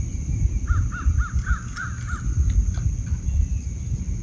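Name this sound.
bird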